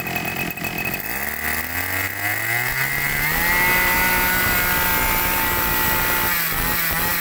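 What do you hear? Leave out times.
Tanaka 21cc two-stroke brush-cutter engine running.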